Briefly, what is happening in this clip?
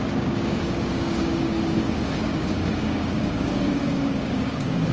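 Cabin noise of a LiAZ 5292.67 city bus on the move.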